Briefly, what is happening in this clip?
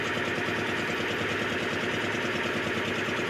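Small motorboat's engine running steadily at an even pitch, with no change in speed.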